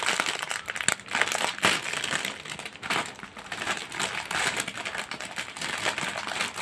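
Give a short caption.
Foil snack bag crinkling as it is handled and pulled open at its top seal: a dense run of crackles that starts suddenly.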